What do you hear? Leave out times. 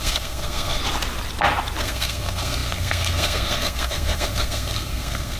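Shop towel rubbing and rustling as a small aluminum part is hand-polished in it, the rubbing swelling and easing in strokes.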